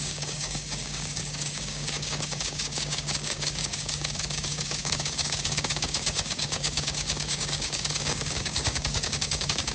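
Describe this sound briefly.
Hero's engine radial steam turbine on a spirit burner.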